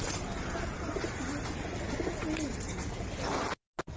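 Domestic Teddy high-flyer pigeons cooing softly, low warbling calls over a faint background hiss; the sound cuts off briefly just before the end.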